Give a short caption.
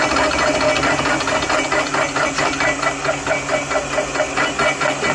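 Milling machine face mill taking a light cut across steel angle iron: a steady, fast rhythmic chatter of the cutter's teeth on the metal.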